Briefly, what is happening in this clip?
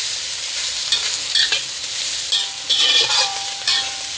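Chopped napa cabbage sizzling in a hot wok as a metal spatula stir-fries it.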